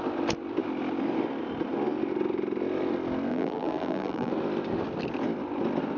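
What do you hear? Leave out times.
Dirt bike engine running, its pitch rising and falling with the throttle, with a few sharp clicks or knocks scattered through.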